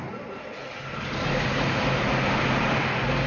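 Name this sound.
machine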